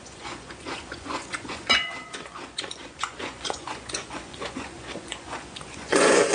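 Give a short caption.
Kalguksu noodles being slurped.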